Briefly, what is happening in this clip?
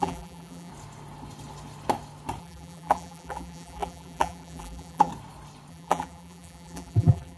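Cooking utensil knocking against a metal pot or bowl while food is stirred and handled: scattered light clinks.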